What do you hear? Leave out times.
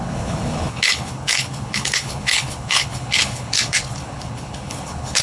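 Pepper mill grinding black pepper.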